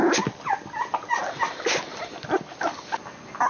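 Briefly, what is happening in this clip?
Two-week-old Boxer puppy howling.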